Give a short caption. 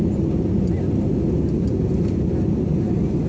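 Jet airliner cabin noise in flight: a steady, even noise heavy in the low end, unchanging throughout.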